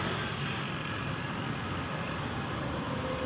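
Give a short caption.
Steady road traffic noise from a busy highway: trucks, buses, auto-rickshaws, cars and motorbikes running past, with no single vehicle standing out.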